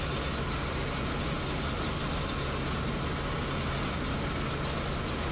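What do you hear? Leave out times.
Helicopter in flight: a steady, unchanging engine and rotor drone with a constant low hum under it.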